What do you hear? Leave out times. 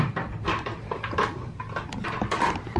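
A bent eating tray with metal folding legs being handled and worked on, giving a run of irregular knocks and clanks.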